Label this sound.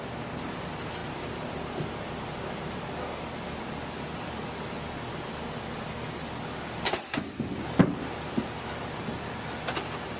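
ventilation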